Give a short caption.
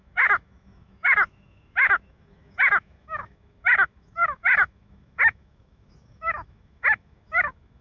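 Male grey francolin calling.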